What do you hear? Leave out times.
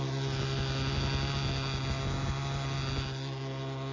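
Ferrari 812 Superfast's V12 running at a steady, loud high idle just after a cold start.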